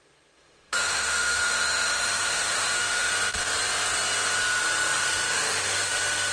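Bentley twin-turbo W12 engine running at a steady speed on a test-bench dynamometer: a loud, even rush with a low hum and a high whine over it. It cuts in suddenly about half a second in and cuts off abruptly near the end.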